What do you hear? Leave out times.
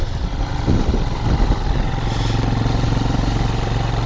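Royal Enfield Himalayan single-cylinder engine running steadily while riding along, heard from on the bike.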